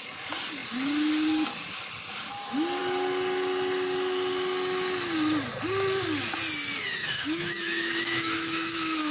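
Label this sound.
RC excavator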